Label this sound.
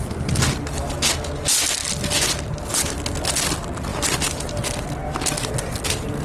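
footsteps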